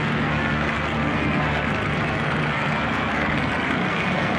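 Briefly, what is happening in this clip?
Helicopter running on the ground with its rotor turning before takeoff.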